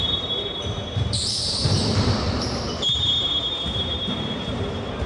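Basketball court sounds: a high, steady squeal heard twice, each lasting nearly two seconds, over low thuds of a basketball bouncing on the hardwood floor.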